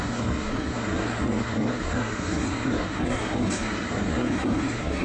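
London Underground District Line train: a steady low rumble with scattered irregular knocks.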